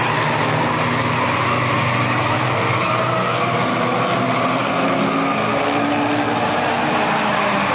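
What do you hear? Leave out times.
A pack of front-wheel-drive compact race cars running at speed, several engine notes overlapping and rising and falling as the cars accelerate and lift through the turns, with tyre squeal and road noise under them.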